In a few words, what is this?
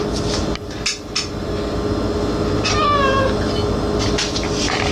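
cat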